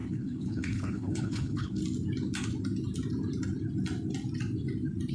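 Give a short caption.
Firewood burning in a traditional wood-fired stove, crackling faintly with irregular sharp pops and ticks over a steady low rumble.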